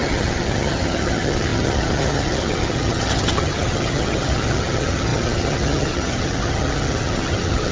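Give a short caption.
Steady outdoor background rumble with a soft hiss and no pitched source in it.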